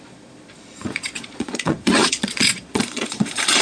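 Trading card box packaging being handled and torn open: a click at the start, then after about a second a run of irregular crinkling, tearing and scraping sounds.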